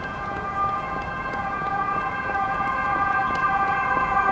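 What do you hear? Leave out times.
Tram at the platform.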